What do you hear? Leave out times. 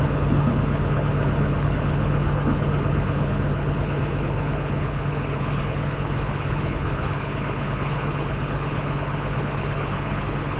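Engine idling steadily, an even machine drone.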